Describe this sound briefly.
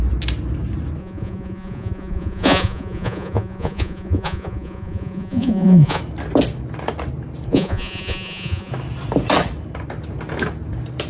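Mahjong tiles clacking as they are set down and discarded on the table.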